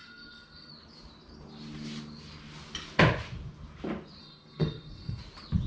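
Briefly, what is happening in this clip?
Metal tools and engine parts being handled.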